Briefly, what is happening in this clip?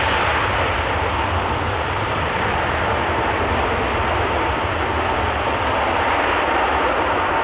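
Boeing 737 MAX 9's CFM LEAP-1B jet engines on a landing.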